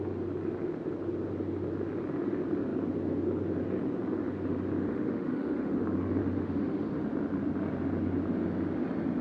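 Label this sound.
engine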